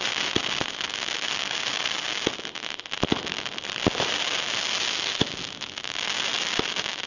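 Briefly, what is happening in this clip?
PyroProdukt 7-16 crackling crossette firework battery firing: dense, continuous crackling with many sharp cracks as shots launch and the comets split.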